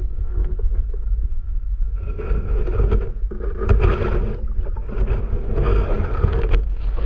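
Underwater sound picked up by an action camera while snorkeling: a constant low, muffled rumble of moving water, with several bursts of rushing noise, each about a second long, from about two seconds in.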